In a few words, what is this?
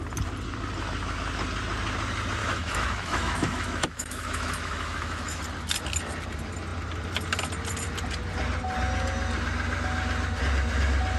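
diesel engine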